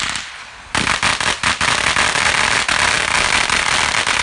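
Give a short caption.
Ground firework going off with a loud, rapid string of crackling pops and bangs.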